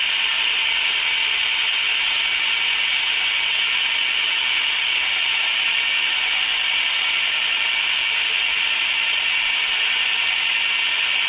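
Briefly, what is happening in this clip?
Motor-driven car jack running steadily under load, its gear drive making a continuous, even, high-pitched whirr as it slowly raises a standing person.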